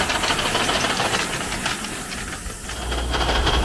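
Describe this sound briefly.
Live steam model locomotive hissing steam.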